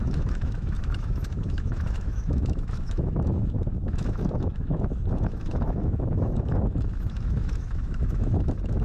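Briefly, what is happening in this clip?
Downhill mountain bike ridden fast over a rough dirt trail: tyres rumbling over roots and stones, and the bike's frame, chain and parts rattling and knocking in a dense, uneven stream over a loud low rumble.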